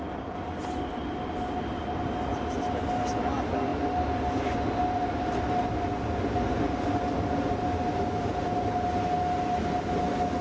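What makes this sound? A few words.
freight train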